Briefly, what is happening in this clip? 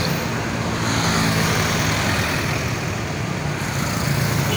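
Road traffic: trucks, a jeepney, motorcycles and a bus driving past one after another, with engine hum.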